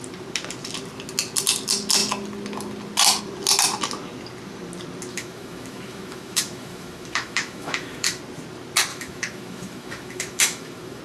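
Cooked snow crab shells cracking and snapping as they are broken apart by hand: a string of irregular sharp cracks, the loudest about three and three and a half seconds in, with single cracks scattered after.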